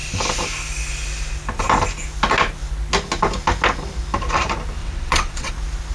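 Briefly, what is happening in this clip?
Light metal clinks, taps and scrapes of hand tools and small metal parts being handled at a bench vise, coming irregularly, with a faint steady low hum underneath.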